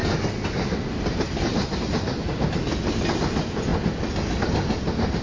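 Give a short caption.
Double-stack container train's loaded well cars rolling past at close range: a steady rumble with the wheels clicking over the rail joints.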